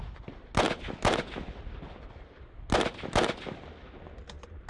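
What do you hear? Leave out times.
AR-15 semi-automatic rifle firing close up.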